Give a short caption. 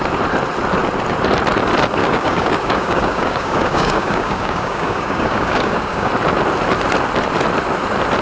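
Loud, steady wind rush on the microphone of a camera riding along on a road bike at race speed.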